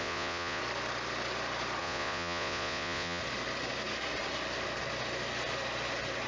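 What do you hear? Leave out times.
Engine-driven swing-blade portable sawmill running steadily, its circular blade cutting through a log.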